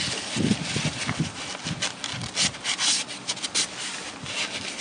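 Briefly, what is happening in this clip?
Paper towel rubbing and crinkling on the plastic diesel fuel filter housing as spilled diesel is wiped off, in quick irregular scrapes.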